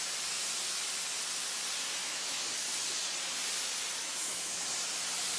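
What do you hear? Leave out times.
Pressure washer spraying a steady jet of water onto a foam-covered car body, a loud continuous hiss with a steady low hum underneath. It starts abruptly.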